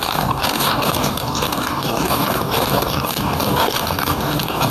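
Steady crackling, rustling noise made of many small irregular clicks, with a dog panting through it.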